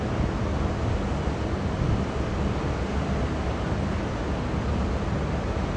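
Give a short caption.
Push tug's diesel engine running with a steady low rumble as it pushes a loaded barge, mixed with wind buffeting the microphone.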